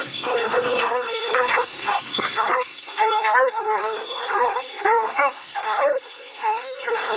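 A pack of Porcelaine hounds baying together, many voices overlapping in a continuous chorus: the hounds giving tongue on a wild boar's scent.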